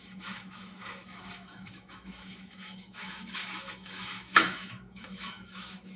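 Silicone pastry brush rubbing oil over a perforated non-stick air fryer basket in repeated quick strokes, with one sharp knock about four and a half seconds in.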